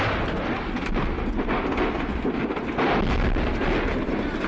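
Loud, continuous rumbling of an ammunition dump exploding and burning, with sharp cracks and crackling through it.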